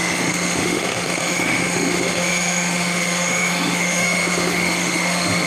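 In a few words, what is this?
hand mixer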